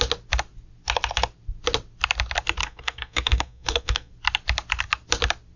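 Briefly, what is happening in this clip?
Typing on an Aiguox GK83 custom mechanical keyboard fitted with Akko Jelly Blue switches and GMK-clone keycaps: rapid runs of key clacks in bursts, with short pauses between them.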